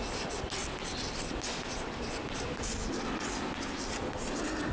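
Chalk writing on a blackboard: a steady scratching broken by irregular sharp taps as the chalk strikes the board.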